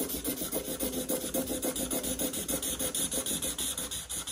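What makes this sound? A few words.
marker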